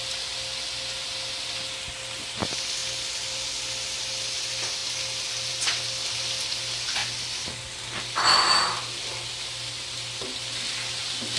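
Beaten egg frying in a thin layer in a nonstick pan, a steady soft sizzle as it sets into a flat omelette. There are a few faint clicks, and a brief louder noise about eight and a half seconds in.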